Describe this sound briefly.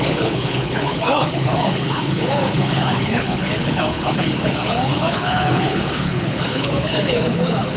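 Cordless drill/driver running steadily, driving a bolt through a top-box mounting plate, with a steady motor drone and a thin high whine. People talk in the background.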